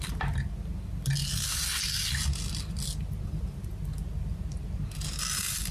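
Small knife cutting through a peeled ripe mango held in the hand, in faint, soft scraping strokes: one at the start, a longer one about one and a half seconds in, and another near the end.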